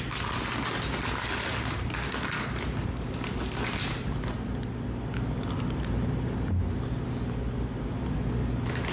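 Close-miked crackling and rustling, dense and steady, with a single sharp knock about six and a half seconds in.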